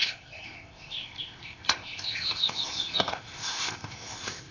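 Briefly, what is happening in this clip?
A steel spoon clinking a few times against a metal wok as it stirs duck eggs boiling in water. Birds chirp throughout.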